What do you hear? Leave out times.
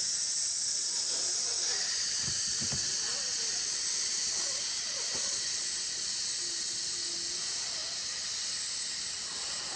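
A man's mouth-made hiss imitating air rushing into an inflatable mascot balloon as it fills.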